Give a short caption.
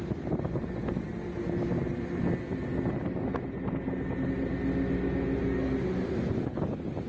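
Ferry MV Alfred's engines running with a steady drone as the vessel manoeuvres in to berth.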